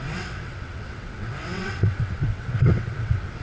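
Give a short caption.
Off-road dirt bike engine revving in uneven surges, its pitch wavering up and down, with knocks and scrapes on a rocky trail climb.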